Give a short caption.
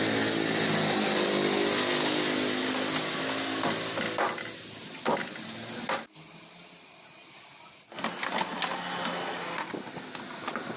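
Plastic knocks and clicks from a Godrej top-loading washing machine's cabinet panels and lid being handled and prised apart.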